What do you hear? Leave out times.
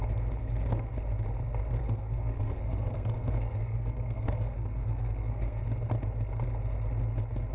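Steady low rumble of wind and road vibration picked up by a handlebar-mounted GoPro on a moving bicycle.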